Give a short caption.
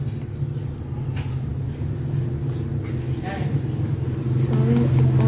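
A steady low motor hum, like an engine running.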